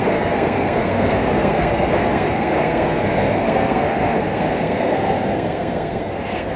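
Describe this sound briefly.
Water rushing through an old dam's concrete pipes.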